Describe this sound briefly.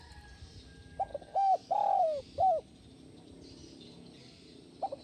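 Spotted dove (tekukur) cooing.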